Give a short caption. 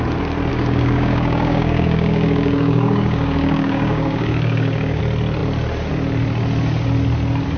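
Diesel engine of a steel cargo barge running hard as it passes close by, a steady hum over the rush of fast-flowing water.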